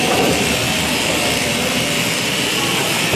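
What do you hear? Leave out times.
Steady background noise of a busy hall, with faint, indistinct voices in the distance.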